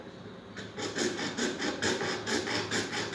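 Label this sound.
blade cutting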